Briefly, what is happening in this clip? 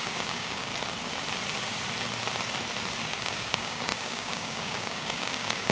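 Heavy rain falling, a steady even hiss with occasional sharper ticks of individual drops.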